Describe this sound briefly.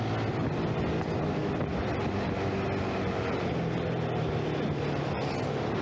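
2012 Yamaha Jupiter Z 115cc underbone motorcycle's single-cylinder four-stroke engine running under way, its pitch drifting gently up and down with throttle and road speed.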